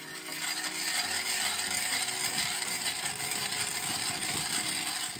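Hand ice auger's blades cutting into river ice: a steady, rough scraping grind as the auger is turned. It stops about a second before the end, followed by a few dull knocks.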